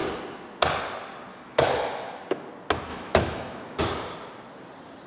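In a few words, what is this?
car door panel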